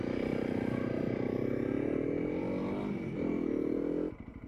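Motorcycle engine pulling away under acceleration, its pitch climbing, dipping briefly about three seconds in and climbing again. It cuts off abruptly near the end, leaving a lower, evenly pulsing engine beat.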